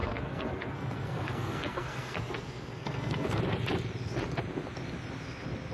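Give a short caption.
Riding a motorcycle through heavy rain on a wet road: a steady rush of wind and road noise, with frequent sharp ticks of rain striking the microphone.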